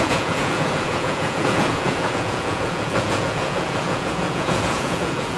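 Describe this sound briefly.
Tobu 800 series electric commuter train running between stations, heard from inside motor car MoHa 804-2: a steady rumble of wheels, traction motors and running gear.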